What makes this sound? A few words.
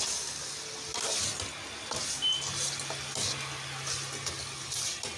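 stirring spoon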